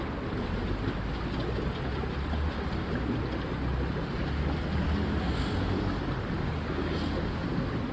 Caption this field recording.
A waterspout fountain (near the bubbly drainage), a cafe with clattering tableware and chatting people at a busy crossroads, traffic, wind shaking ropes on flagpoles, in a distance workers building a stage for a campus festival, some gulls crying. Binaural recording, Zoom F4 recorder, Soundman OKM II Klassik microphones with wind protection